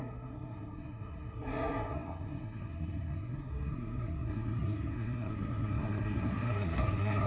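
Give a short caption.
Horn of a CP ES44AC diesel locomotive leading a fast double-stack intermodal train.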